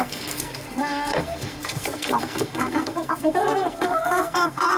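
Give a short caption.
Giriraja hens clucking.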